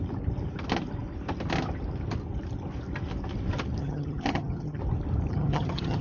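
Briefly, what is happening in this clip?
Water splashing and sloshing against the side of a small boat as a lobster pot is hauled up by hand and breaks the surface, with several short sharp splashes. A steady low rumble of wind on the microphone runs underneath.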